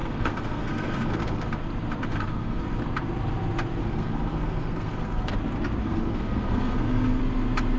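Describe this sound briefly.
John Deere 6930 tractor's six-cylinder diesel engine running steadily under load, heard from inside the cab, with scattered sharp clicks and rattles.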